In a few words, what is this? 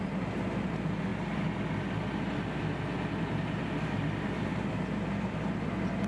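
tractor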